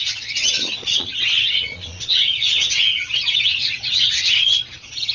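Budgerigars chattering, a dense, continuous twittering of high chirps that dips briefly about four and a half seconds in.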